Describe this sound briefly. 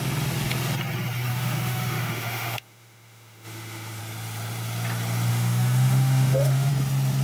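Jet ski engine running at speed with a steady drone, growing louder as the craft heads straight toward the listener.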